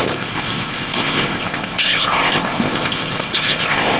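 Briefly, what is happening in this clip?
A metal spatula stirring and scraping mutton khichuri in a large karahi, in uneven strokes, with the food sizzling.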